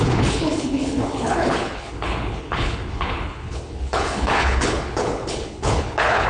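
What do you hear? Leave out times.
Footsteps walking away across a large, echoing hall, growing fainter.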